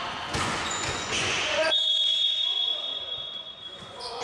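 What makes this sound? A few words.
referee whistle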